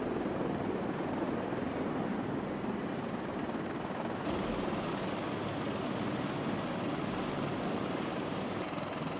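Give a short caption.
V-22 Osprey tiltrotor in helicopter mode, its twin proprotors and turboshaft engines running loud and steady as it hovers low over and sits on a flight deck.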